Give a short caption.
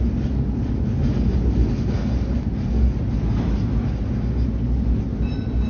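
Tatra T4R tram running along its track, heard from inside the passenger car: a steady, loud low rumble of wheels and running gear, with a few faint knocks.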